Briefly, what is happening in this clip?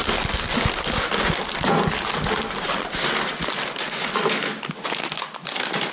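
Paper crinkling and rustling as a golden retriever noses into a cardboard box and tugs at the packing paper inside, with scattered soft thumps.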